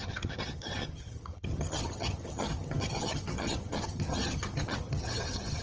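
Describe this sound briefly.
Blue Nataraj ballpoint pen drawing on paper: scratchy strokes in quick runs, broken by short pauses, with a few soft knocks.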